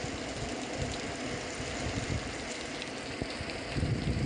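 Heavy hurricane rain falling steadily, with rumbling wind noise underneath that swells near the end.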